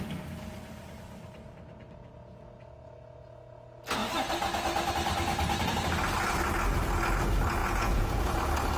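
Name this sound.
diesel engine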